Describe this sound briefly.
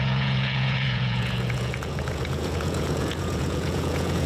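The twin Wright R-2600 radial engines of a North American B-25J Mitchell running at low power as the bomber taxis, giving a steady low drone with propeller noise.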